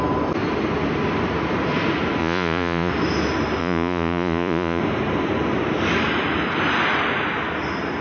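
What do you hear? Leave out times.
Steady mechanical rumble and hiss with a thin steady whine.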